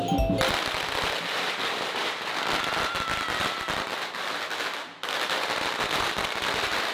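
A string of firecrackers going off in a dense, rapid crackle of small bangs. There is a short break about five seconds in.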